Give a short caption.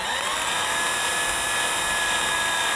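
Cordless drill in low gear turning a diamond-coated bit into a glazed ceramic tile.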